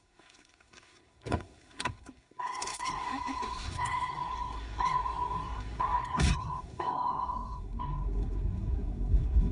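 Car interior: two clicks, then the engine starts about two and a half seconds in and idles while a warning chime beeps about once a second, stopping about eight seconds in; the chime goes with a door or liftgate-open warning on the dashboard. A loud thump about six and a half seconds in.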